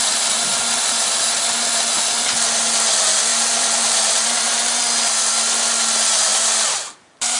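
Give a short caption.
Small Lego Technic electric motors whining steadily as they drive a Lego Technic train lift's mechanism, the pitch wavering slightly under load.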